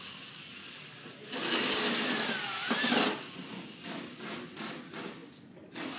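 Electric drill running in bursts: one longer run whose motor pitch dips and rises again, then a string of quick short trigger blips, and another short run near the end.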